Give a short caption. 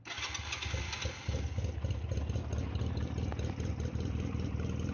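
2006 Honda Rebel 250's parallel-twin engine being started.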